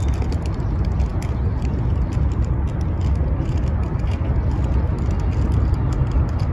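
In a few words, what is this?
ambient noise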